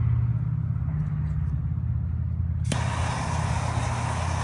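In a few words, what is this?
gas torch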